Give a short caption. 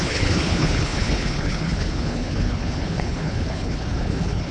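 Rainy city street ambience.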